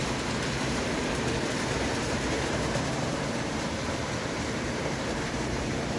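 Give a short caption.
An O-gauge tinplate freight train, pulled by two spirit-fired Falk live steam locomotives, running steadily on tinplate track. The wheels and wagons make a continuous, even rolling noise.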